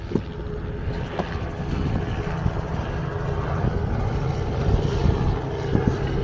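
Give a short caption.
A boat's engine running with a steady low rumble.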